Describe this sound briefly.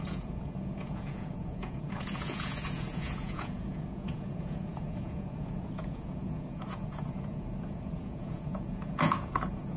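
Light clicks and brief crisp rustles of thin rice crackers being picked up and handled in a cardboard box, scattered through the stretch.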